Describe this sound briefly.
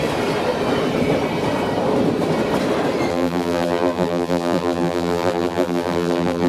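Freight cars of a passing train rolling by on the rails: a steady rumble of wheels on track.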